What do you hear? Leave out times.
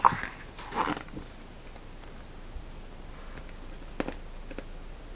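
Paper pages of a large album photobook being turned by hand.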